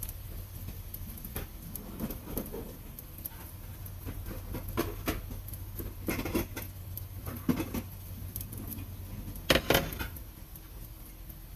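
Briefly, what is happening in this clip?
Corned beef and instant-noodle pancakes frying in oil in a nonstick pan, a steady crackling sizzle over a low hum. A silicone spatula scrapes and presses them.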